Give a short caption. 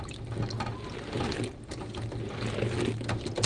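Riberries being washed by hand in a bowl of water: water sloshing and splashing with the small firm berries clicking against each other and the steel bowl.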